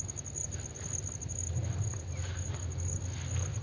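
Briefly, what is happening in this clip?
Insects calling in a steady, high-pitched, rapidly pulsing chorus, with a low rumble and a few soft clicks beneath.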